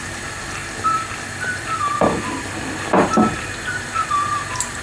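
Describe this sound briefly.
A kachori deep-frying in medium-hot oil, a soft steady sizzle.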